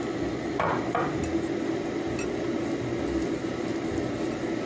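Wire whisk stirring a dry flour batter mix in a glass bowl, a steady scraping rustle, with two sharp clinks of the whisk against the glass about a second in.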